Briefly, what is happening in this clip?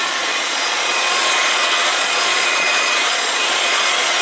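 Loftek cordless handheld car vacuum running steadily with a high motor whine, its brush nozzle scrubbing over a carpeted floor mat.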